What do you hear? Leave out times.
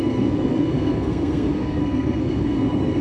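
Airbus A320neo jet engine noise heard inside the cabin during the climb after takeoff: a steady, even rush with a few faint steady high tones above it.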